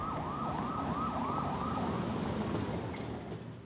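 Emergency vehicle siren on a fast yelp, its pitch sweeping up and down about three times a second, fading away near the end.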